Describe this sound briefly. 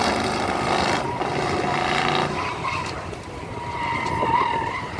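Classic Chevrolet C10 pickup running an autocross cone course, its engine revving up and falling back between corners. The tires squeal several times in the turns.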